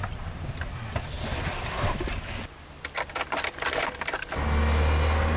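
Car keys jangling and clicking as a key is worked into the ignition of a Mitsubishi Lancer Evolution VIII. Near the end this gives way abruptly to the steady low sound of a car engine running.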